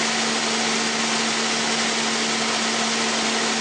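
Steady hiss with a constant low electrical hum, unchanging throughout, with no distinct sound event.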